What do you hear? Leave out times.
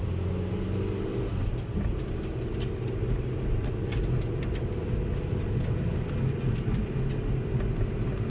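Car driving, heard from inside the cabin: a steady low rumble of engine and tyres on the road.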